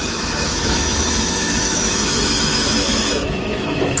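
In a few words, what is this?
coffee grinder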